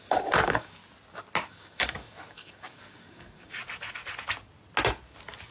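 Hard plastic clicks and knocks as stamping supplies are handled on the desk: an ink pad and a clear plastic case picked up, opened and set down. The loudest knock comes just under half a second in, with a short scraping rustle about three and a half seconds in.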